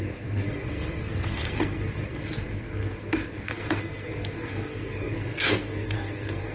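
Banana-leaf packets being handled in an aluminium steamer pot: a few light clicks and rustles over a steady low hum.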